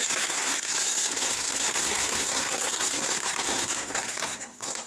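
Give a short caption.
White packing paper crinkling and rustling as a hand digs through it in a cardboard box.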